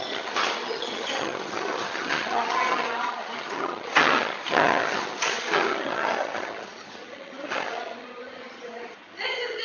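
Several children's voices chattering and calling out at once in a large echoing room, with a few sharp thumps, the loudest about halfway through, from feet and folding chairs as they move about and sit down.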